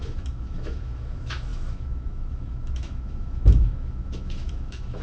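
Scattered light clicks and one dull thump about three and a half seconds in, over a steady low hum and a faint steady high-pitched tone.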